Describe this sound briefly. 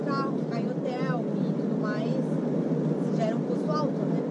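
Steady engine and road noise inside the cabin of a moving VW Kombi camper van, heard under people talking.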